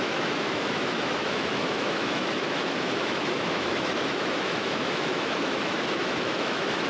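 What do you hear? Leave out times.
A high-running rocky brook rushing over rapids and small cascades: a loud, steady wash of white water.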